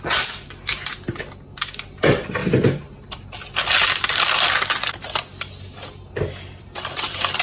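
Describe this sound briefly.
Kitchen handling noises: scattered clicks and light knocks of utensils and a pan, with a few short scraping stretches.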